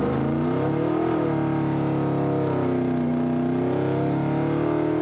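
Whipple-supercharged 2004 Ford Lightning V8 at full throttle from a standstill, heard from inside the cab: the engine note climbs steeply for about two seconds, dips briefly as it shifts, then eases and climbs again until the driver lifts near the end. The rear tires are spinning through much of the run, too much power for the traction.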